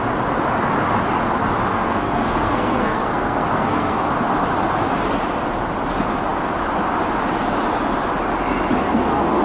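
Steady road traffic noise from a multi-lane street, joined near the end by a Shizuoka Railway 1000 series electric train approaching. Its running noise grows, with a few sharp clacks.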